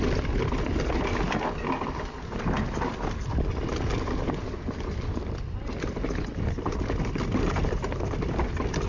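Vitus Sommet mountain bike descending a dirt singletrack: tyres rumbling over the dirt and roots, with the chain and frame rattling in quick irregular clicks and knocks, under steady low rumble from the riding.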